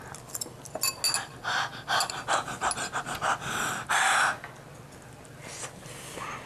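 A girl huffing short, quick breaths through her open mouth, about two or three a second, to cool a mouthful of very hot rice. One loud blow of breath comes about four seconds in, and a few short clicks come before the huffing.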